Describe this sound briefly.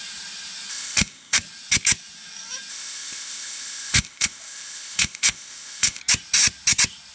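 Air-line tyre inflator filling an old plough tyre.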